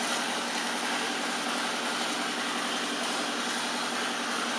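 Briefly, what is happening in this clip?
A steady mechanical hum like an engine running, unchanging throughout, with three short high-pitched sounds spread through it.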